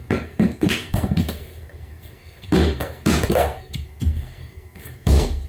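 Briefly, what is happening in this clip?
Small rubber basketball bouncing on rubber gym flooring and being caught.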